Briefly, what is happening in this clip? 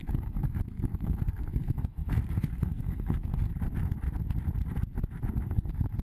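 Wind buffeting the microphone of a hull-mounted camera on a small racing sailboat under way, over water rushing and splashing past the hull. A steady, loud rumble that flutters constantly.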